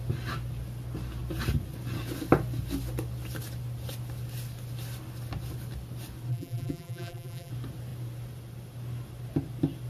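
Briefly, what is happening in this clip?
A few short, light knocks and taps of dough and a kitchen scale being handled on a worktop, over a steady low hum.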